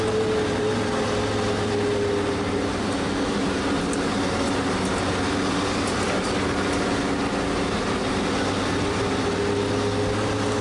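Mercedes Sprinter 312D's five-cylinder turbodiesel running at low speed, heard from inside the motorhome's cab as it climbs narrow streets. The engine note sags a little mid-way and rises again near the end.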